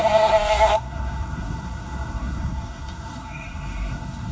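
Miniature steam locomotive's whistle blowing, holding two notes at once over a steam hiss, then cutting off suddenly about a second in. After that the locomotive runs on quietly as it pulls away, with a few light clicks.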